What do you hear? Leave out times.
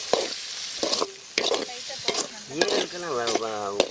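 Goat liver sizzling as it fries in a large metal pan, with a spoon stirring it and repeatedly scraping and knocking against the pan.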